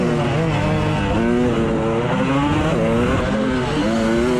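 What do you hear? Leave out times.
Two-stroke motocross bike engine revving hard and easing off over and over.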